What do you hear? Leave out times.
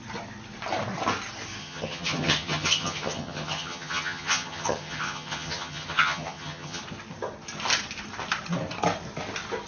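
Several dogs eating dry kibble from bowls: chewing, crunching and licking, with many short irregular clicks and knocks from the bowls.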